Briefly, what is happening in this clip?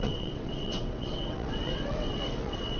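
Sydney suburban train's door-closing warning.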